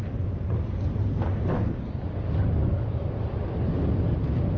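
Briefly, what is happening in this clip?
Skate wheels rolling over pavement, a steady low rumble.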